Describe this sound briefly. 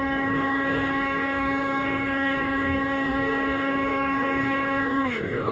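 Motor and propeller of an FPV model aircraft, heard from the onboard camera, running at a steady high-pitched whine.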